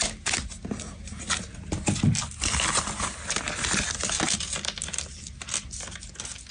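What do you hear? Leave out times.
Tarot cards being shuffled and handled: irregular soft rustles and taps.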